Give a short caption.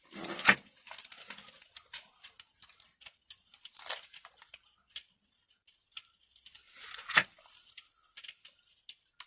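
Pages of a plastic-sleeved display book being turned by hand: bursts of crinkling plastic rustle, each ending in a sharp flap, several times over with quiet gaps between.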